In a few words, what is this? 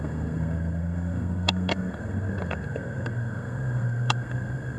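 engine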